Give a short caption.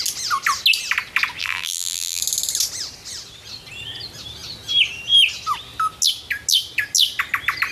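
Common nightingale singing.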